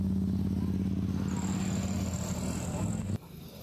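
A motor vehicle engine running loud and steady at one pitch, with a thin high whine joining about halfway. It cuts off abruptly a little after three seconds.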